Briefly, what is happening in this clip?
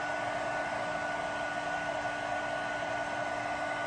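Handheld electric dryer blowing hot air over freshly applied nail-art pen gel to dry it: a steady blowing noise with a high whine.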